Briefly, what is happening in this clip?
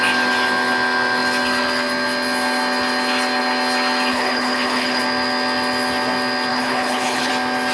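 High-pressure washer running: its motor and pump give a steady, even-pitched hum while the water jet hisses against a motorcycle's wheel and frame.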